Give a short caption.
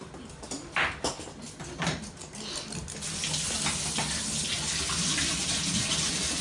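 A few sharp clicks and knocks.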